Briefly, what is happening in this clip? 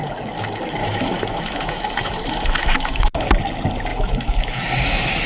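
Muffled underwater noise picked up by a diving camera in its housing, a steady watery wash.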